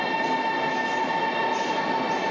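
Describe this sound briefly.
Electric passenger train running along the platform of an underground station.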